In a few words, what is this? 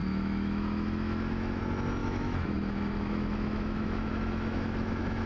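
motorcycle engine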